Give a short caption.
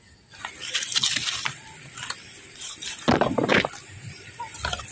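Crunching and rustling of dry leaf litter and soil as gloved hands dig out and pull up a wild mushroom from the forest floor. The rustles come in short, scattered bursts.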